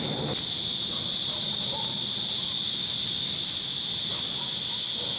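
Crickets trilling in a steady, unbroken high-pitched chorus.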